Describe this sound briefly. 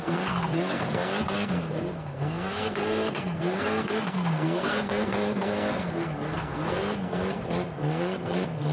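SR20-swapped BMW E36's four-cylinder engine revving up and down over and over as the car slides around on loose dirt, with tyre noise.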